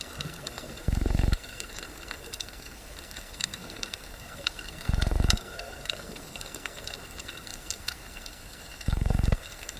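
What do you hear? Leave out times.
Underwater sound picked up by a submerged camera: a steady faint crackle of tiny clicks.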